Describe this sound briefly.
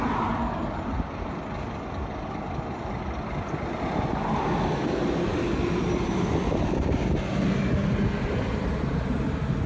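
Diesel engine of a Scania fire engine running as it pulls out and drives off, mixed with road traffic.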